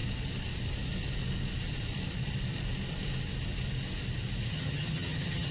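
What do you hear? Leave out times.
Dodge Challenger Scat Pack 1320's 6.4-litre HEMI V8 droning steadily at low speed, heard from inside the cabin over an even hiss of heavy rain and wet-road noise.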